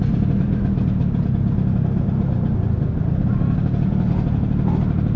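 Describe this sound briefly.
An old Vespa scooter's two-stroke engine running steadily, with a loud, continuous motor drone.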